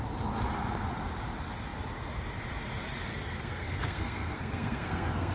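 Light wind blowing steadily outdoors, with a low rumble underneath and a few faint ticks.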